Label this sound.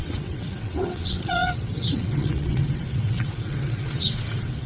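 tortoise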